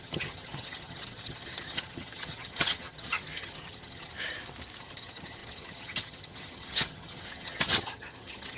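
Cat panting in quick, shallow breaths, with a couple of brief high-pitched squeaks and a few sharp clicks.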